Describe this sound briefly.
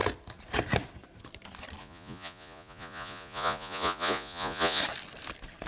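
Trading-card pack wrappers being torn open and crinkled in the hands: irregular rips and crackles of foil-like packaging.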